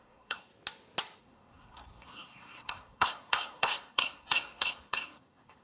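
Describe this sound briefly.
Slide-hammer puller striking against the corroded input shaft housing of an outboard lower unit.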